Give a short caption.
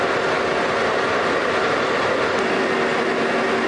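Hobema four-colour printing and kitchen-towel folding machine running: a steady, loud mechanical din with a constant hum.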